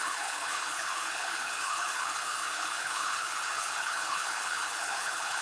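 Bathroom sink tap running steadily, its stream of water splashing into the basin.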